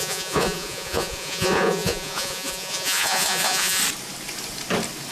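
A knife cutting a small green chili on a wooden cutting board, then breakfast hash sizzling steadily in a skillet as it is stirred. About half a dozen sharp knocks and scrapes stand out, with a cluster of them about two and a half seconds in.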